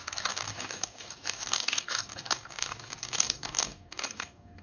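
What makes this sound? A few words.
plastic bag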